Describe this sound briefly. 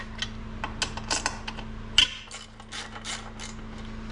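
Hand ratchet on a 5 mm Allen bit, clicking in quick runs as bolts are unscrewed.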